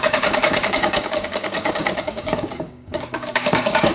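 Wire whisk beating rapidly against a stainless steel bowl, a quick even clatter with the bowl ringing, as egg yolks and oil are whisked by hand into mayonnaise. The strokes stop for a moment about three seconds in, then start again.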